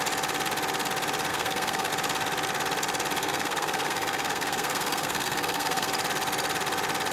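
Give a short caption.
8 mm film projector running: a steady mechanical whir with a constant high hum over an even hiss.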